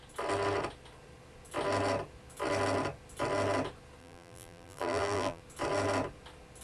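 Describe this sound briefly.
Stepper motor driving the Z-axis of a homemade Arduino-based CNC router in short test moves: about eight brief buzzing bursts with pauses between. The axis is being run to show a positioning problem.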